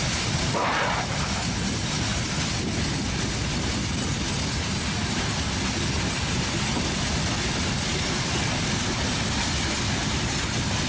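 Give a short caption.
Broad-gauge freight wagons rolling past: a steady rumble and rattle of wheels on rail that keeps up without let-up.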